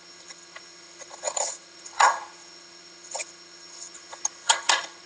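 Small clicks and taps of watchmaker's tools handling a pocket watch movement at the bench: one sharp click about two seconds in and two sharp clicks close together near the end, with fainter ticks and a brief rustle between.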